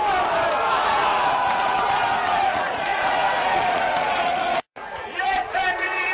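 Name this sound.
crowd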